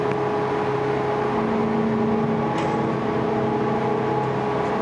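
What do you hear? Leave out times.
Overhead drystack boat-stacker crane travelling with a boat in its cradle: a steady mechanical hum of its drive.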